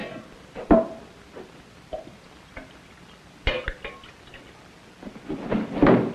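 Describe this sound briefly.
Tin cups knocking on a table, with clothes rustling: several sharp knocks.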